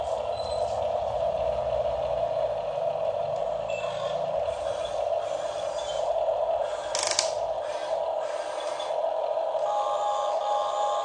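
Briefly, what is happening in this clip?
Electric gear motors of a Huina radio-controlled excavator whining steadily as the boom and arm swing and lift.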